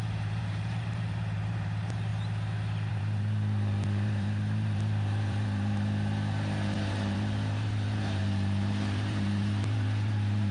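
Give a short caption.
Engine of a tracked 1545 combine harvester running steadily as the machine drives through a muddy paddy field, a strong low hum.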